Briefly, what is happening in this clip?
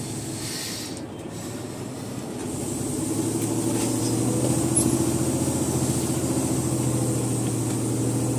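Scania truck's diesel engine running, heard from inside the cab while the truck drives along a gravel quarry road.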